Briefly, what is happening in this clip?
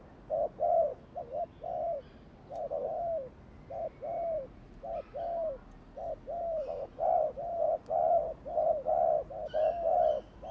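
Spotted dove giving its 'gù' bowing coo: short, low coos in quick runs.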